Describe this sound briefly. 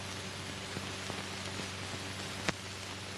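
Steady hiss and low hum of an old film soundtrack with no recorded sound, dotted with sharp clicks and pops.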